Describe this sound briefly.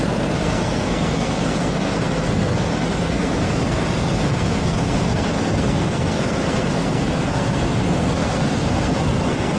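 Bow wave and wash of a passing container ship, a steady rush of churning water along the hull, with a low steady hum under it.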